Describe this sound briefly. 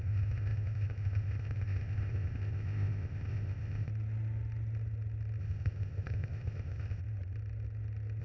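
Motorcycle engine running steadily while riding, with wind and road noise.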